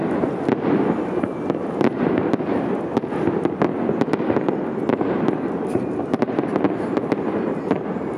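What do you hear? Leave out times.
Fireworks display: aerial shells bursting in a rapid, continuous series of sharp bangs over a steady rumble.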